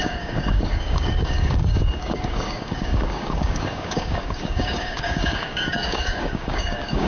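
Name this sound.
wind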